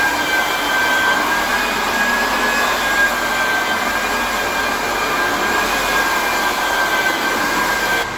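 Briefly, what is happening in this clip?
Floor-sanding equipment with its dust-collection vacuum running steadily: a constant motor whine over a rush of air.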